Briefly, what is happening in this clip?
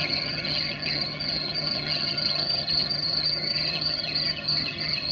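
Crickets chirring steadily, a high, fast-pulsing trill.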